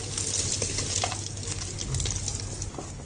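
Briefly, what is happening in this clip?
Hands crushing reformed gym chalk shapes: dry chalk crunching and crumbling into powder in irregular bursts.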